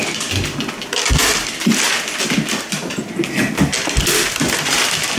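Pumpkin pulp and seeds being scooped out by hand: irregular wet scraping and crackling, with a few dull thuds of the pumpkin against the wooden table.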